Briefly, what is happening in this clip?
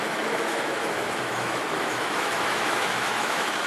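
Model trains running on the layout track.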